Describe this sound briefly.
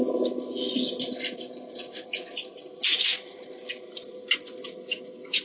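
Aluminium foil crinkling and metal tongs clicking as cooked meat is lifted from the smoker onto a foil tray.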